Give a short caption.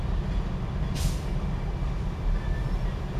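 Freight train of CSX hopper cars rolling past over a grade crossing: a steady low rumble and clatter of the wheels, heard from inside a car.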